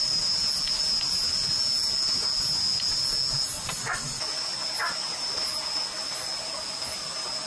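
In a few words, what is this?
cricket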